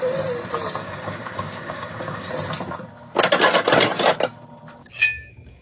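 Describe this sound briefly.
Kitchen tap running into a stainless steel sink while dishes are rinsed by hand, with a few knocks of dishes before the water starts.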